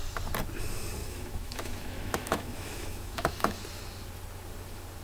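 Scattered short clicks and knocks, several in quick pairs, over a steady low hum.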